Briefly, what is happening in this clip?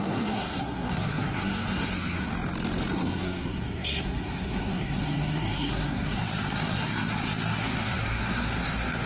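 Diesel farm tractors pulling loaded sugarcane trolleys run past with a steady low engine drone.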